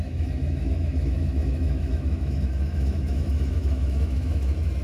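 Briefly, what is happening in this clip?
1955 Chevy Bel Air's 383 V8 running through its newly built exhaust: a steady, deep exhaust rumble at low speed as the car moves off, with no revving.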